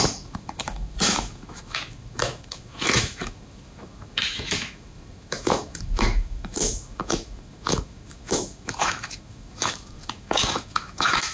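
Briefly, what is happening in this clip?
Glossy slime pulled from a plastic compartment tray and squeezed and stretched by hand.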